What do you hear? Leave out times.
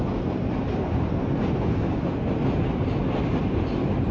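Subway train running, heard from inside the car: loud, steady noise of the wheels on the track and the car in motion.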